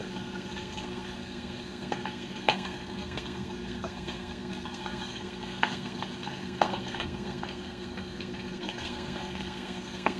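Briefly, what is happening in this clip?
Pork slices sizzling on a hot non-stick grill pan.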